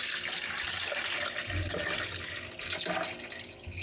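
Water being poured into a drip coffee maker's reservoir: a steady pouring splash that tapers off over the last couple of seconds, with a couple of light knocks partway through.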